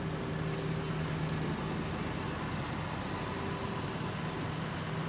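2017 Acura MDX's 3.5-litre J35Y5 V6 idling steadily.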